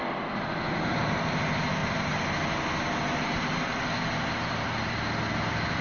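Engine-driven electric generators in a power plant running: a very loud, steady mechanical din with a low hum underneath.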